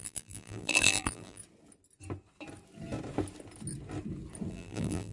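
A hand kneading and squeezing a crumbly spinach-and-flour dough in a steel bowl: irregular squishing and rustling, with bangles jingling and clinking against the bowl. A brighter clink comes about a second in, and there is a brief pause about two seconds in.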